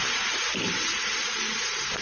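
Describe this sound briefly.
Tamarind juice poured into a hot kadai of fried masala paste, hissing and sizzling as it hits the pan.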